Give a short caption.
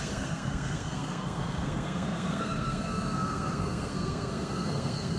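Airliner engines running loud and steady with a held whine.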